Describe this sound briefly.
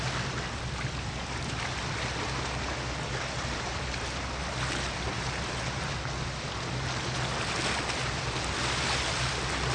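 Steady wash of wind on the microphone and choppy water, over a low, even drone of ship engines.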